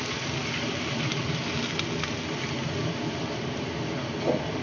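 Water being poured into a hot wok of sautéed chicken and spices, hissing and sizzling steadily. A wooden spatula scrapes lightly against the pan a few times.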